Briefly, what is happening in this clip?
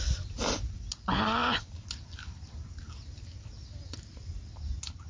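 Close-up chewing and mouth sounds of someone eating crunchy food, with small wet clicks.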